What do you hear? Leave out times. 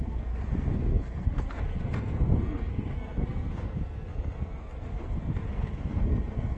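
Motorcycle being ridden along a dirt track: engine running under heavy wind buffeting on the microphone, with a few sharp knocks and rattles.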